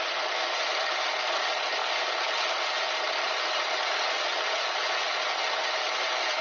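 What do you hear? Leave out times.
Metal lathe turning a brass workpiece while a round form cutter scrapes it to shape: a steady, even rasping hiss.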